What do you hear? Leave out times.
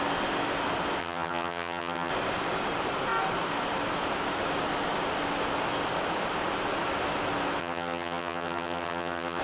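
Twin-engine Boeing 777 jet engines at taxi power: a steady rush of noise with a faint high whine.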